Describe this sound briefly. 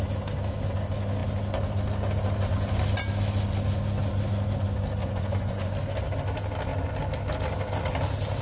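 A foil cookie wrapper crinkles briefly. After a short break, a motor-driven aluminium meat grinder starts running with a steady low hum as Oreo cookies are fed in and ground into crumbs.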